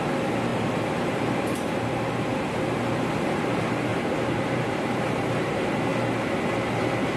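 Steady drone and air rush of ventilation machinery running in a mechanical room, with a faint steady hum above it and a brief click about one and a half seconds in.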